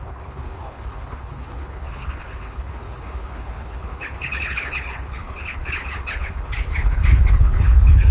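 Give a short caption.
Birds calling now and then.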